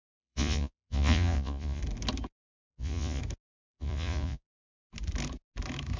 dial01mono
Dashboard dial sounds for a button pack
dashboard, dial, turn